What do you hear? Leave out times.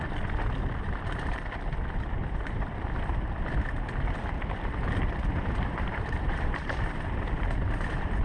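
A mountain bike rolling fast over a rocky gravel trail, heard from a chest-mounted action camera: a steady rumble of tyres on loose stones and the bike rattling with many small clatters, with wind rushing over the microphone.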